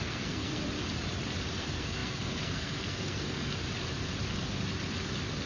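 Steady outdoor background hiss, even throughout, with a few faint scattered ticks.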